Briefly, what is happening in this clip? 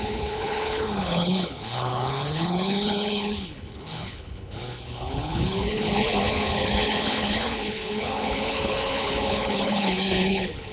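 Small two-stroke engine of a 1/5-scale RC car revving up and down as it is driven, its pitch climbing and falling again and again. It drops away briefly several times when the throttle is let off.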